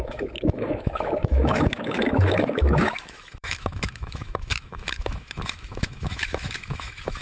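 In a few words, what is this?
water splashing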